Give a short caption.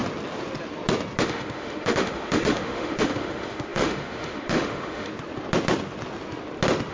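Fireworks display.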